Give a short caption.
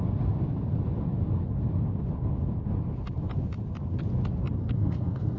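An axe chopping at lake ice.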